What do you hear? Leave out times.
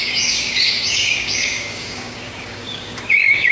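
Several small birds chirping.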